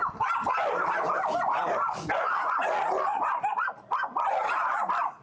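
Dogs barking and yapping in quick, overlapping barks, stopping about half a second before the end.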